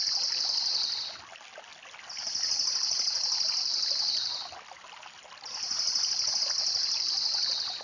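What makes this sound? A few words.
crested jay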